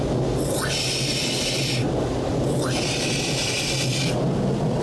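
Automatic car-wash air-dryer blowers heard from inside the car: a steady drone that sounds like a big jet engine, with two hissing whooshes of air sweeping over the car about two seconds apart.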